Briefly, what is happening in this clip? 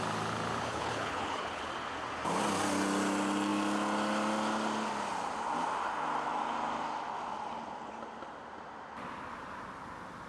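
Cars driving off and passing one after another, their engines accelerating and fading.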